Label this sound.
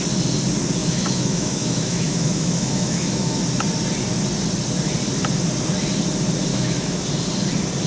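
insect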